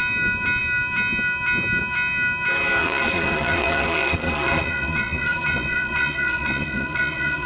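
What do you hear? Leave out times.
Horn of an approaching Union Pacific GE Evolution-series diesel locomotive leading a double-stack freight.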